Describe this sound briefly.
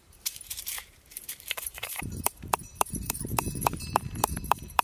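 Pestle pounding whole spices, coriander seeds among them, in a stone mortar.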